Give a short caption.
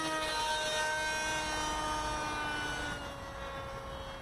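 Model forward-swept flying wing's motor and propeller whining as it flies by.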